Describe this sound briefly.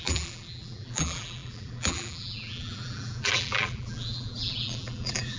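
A cordless impact wrench runs in a short burst on a rusted lug nut on a steel grader wheel.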